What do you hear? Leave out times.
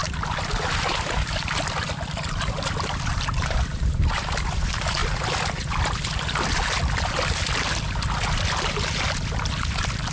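Hands splashing and sloshing in shallow muddy water, with many irregular small splashes and squelches, over a steady low hum.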